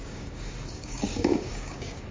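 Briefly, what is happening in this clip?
Paper cups knocked down and slid across a hard marble floor by hand.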